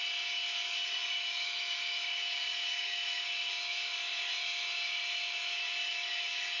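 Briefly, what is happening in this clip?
Vertical-column stone profiling machine cutting a stone sphere: a steady, high grinding hiss with a constant whine.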